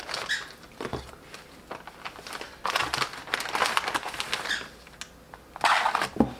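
Plastic snack packaging crinkling and rustling in several short bursts as a boxed tray of mochi is unwrapped and handled, with a soft knock near the end.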